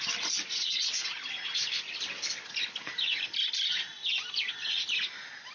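Budgerigars chirping and chattering in a cage, many short high calls overlapping.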